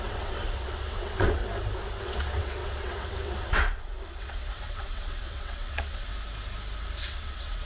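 Two sharp knocks about two seconds apart, the second the louder, over a steady low hum, with a few faint ticks later on.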